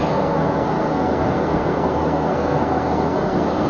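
Southern Class 377 Electrostar electric multiple unit pulling out of the platform, giving a steady, even running noise of wheels and traction equipment at low speed.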